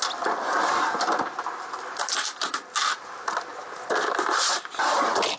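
An irregular run of knocks, clatter and rustles as tools and gear, among them a coiled hose and a foam pad, are handled and loaded into a van.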